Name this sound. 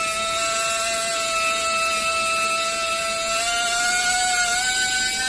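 electric motor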